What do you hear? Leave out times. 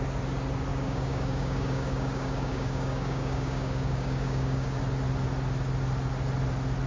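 Motorboat engine running steadily at speed, a constant low drone over the rush of the churning wake.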